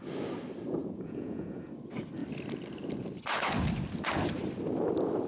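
Two shotgun shots just under a second apart, each a sharp report with a short ringing tail, fired at partridges.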